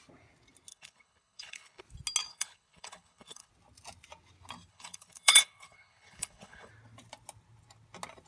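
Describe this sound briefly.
Irregular metallic clicks and clinks of rear drum brake shoes and hardware being handled and fitted onto the backing plate.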